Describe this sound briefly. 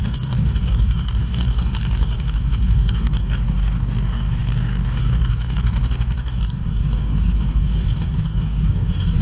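Ultralight aircraft's engine droning steadily in flight, with wind rushing past the cockpit. The engine note shifts slightly a few times as the power changes.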